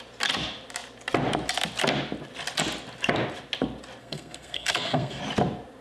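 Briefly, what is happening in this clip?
Knocks and clatter of plywood panels being handled.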